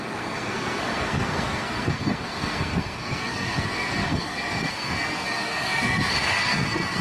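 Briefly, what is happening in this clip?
Boeing 757 jet engines whining as the airliner taxis after landing.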